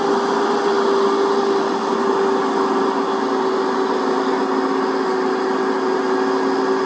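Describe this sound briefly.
Diesel engine of a Volvo heavy truck running steadily as it approaches, with a constant droning tone.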